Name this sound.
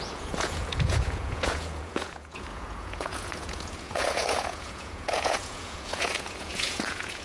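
footsteps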